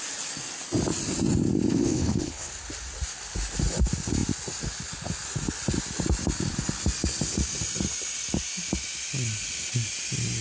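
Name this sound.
hiss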